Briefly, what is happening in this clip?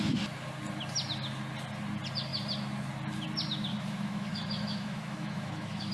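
A small songbird chirping.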